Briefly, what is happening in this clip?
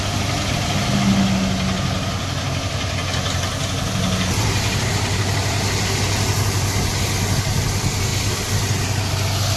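Deutz-Fahr 4055 tractor's diesel engine running steadily under load while driving a Jagatjit straw reaper through the stubble.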